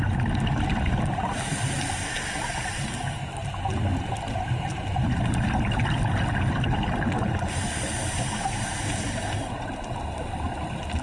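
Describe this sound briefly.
Scuba diver breathing through a regulator underwater: a hiss on each inhale and a burst of bubbling exhaust on each exhale, about five breaths at an even pace.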